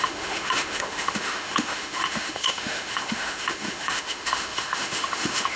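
Light, irregular clicks and taps, one or two a second, as flatbread dough is worked by hand and rolled out with a wooden rolling pin.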